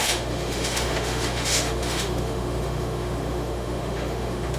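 Electric toaster running with its elements on: a faint steady low hum, broken by two brief noises, one just after the start and another a little under two seconds in.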